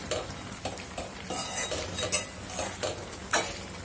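Metal spoon stirring a wet mixture of grated carrots cooking in milk in a metal pan, scraping the pan with irregular clinks against its sides.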